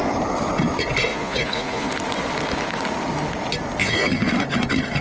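Metal camp cookware clinking in two short clusters, about a second in and again near the end, over a steady hiss.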